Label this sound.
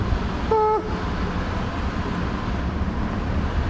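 road traffic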